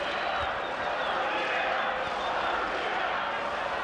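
Football stadium crowd: a steady, even noise of many spectators' voices.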